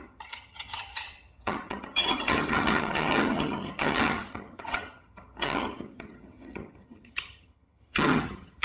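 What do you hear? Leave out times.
Metal hose couplings being handled and fitted together on a table: clinks and clacks of aluminium and brass fittings knocking against each other and being set down.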